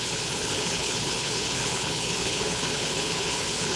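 Steady sizzle of chopped vegetables, garlic and diced andouille sausage frying in a stainless steel pot.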